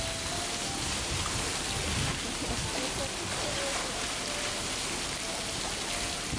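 Steady rushing and splashing of pool water as a polar bear rolls and dives with a log toy.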